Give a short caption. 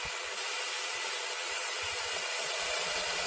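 Corded jigsaw cutting a thin beadboard panel.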